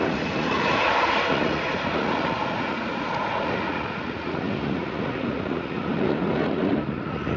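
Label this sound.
jet engine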